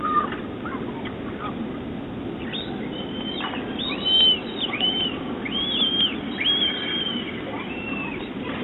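A bird chirping: a run of short, arched chirps that starts about two and a half seconds in and goes on for several seconds, over a steady low background hum.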